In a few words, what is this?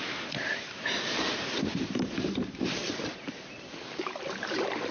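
kayak paddle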